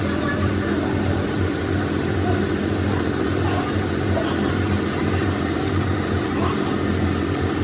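A steady, even mechanical drone with a low hum, engine-like, running throughout, with a few short high-pitched chirps near the end.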